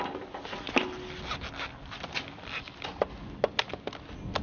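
Scattered knocks and clanks on a steel boat deck with boot footsteps as a welder moves about with a MIG torch and its cable; one knock about a second in rings briefly like struck metal.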